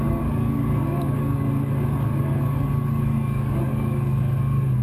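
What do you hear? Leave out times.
Mud-bogging pickup truck's engine revving up and down in waves as it pushes through a flooded mud trail, heard loud and close.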